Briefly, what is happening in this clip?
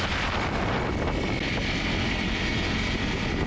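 Dual-sport motorcycle engine running while riding, its pitch drifting up and down with the throttle, under a steady rush of wind and road noise.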